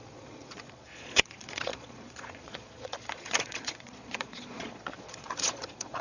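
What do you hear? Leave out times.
Hand pruning shears snipping through climbing-rose canes: a series of sharp clicks and snaps, with rustling of the stems between cuts.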